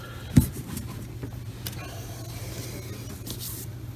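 Cardboard baseball cards being handled and shuffled over a tabletop, with a soft knock about half a second in and faint rustles and clicks after, over a low steady hum.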